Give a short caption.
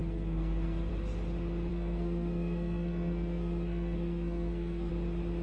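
A city transit bus's engine drone heard from inside the cabin.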